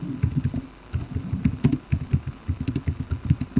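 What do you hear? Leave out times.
Fast typing on a computer keyboard.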